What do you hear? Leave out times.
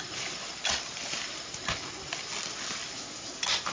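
Hoe blade chopping into packed earth.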